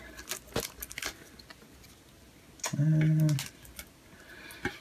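Light clicks and taps from the tin being handled while its tight plastic shrink wrap is cut into. A short hummed vocal 'mm' comes about three seconds in.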